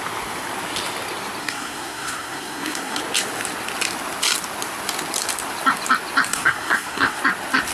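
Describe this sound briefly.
A duck quacking in quick runs of short calls, several bouts with pauses between, over the steady rush of a creek.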